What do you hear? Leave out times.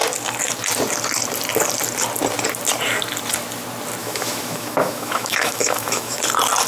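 Close-miked bites into crispy Kyochon Red Combo fried chicken drumsticks, with irregular sharp crunches of the fried coating and chewing between them.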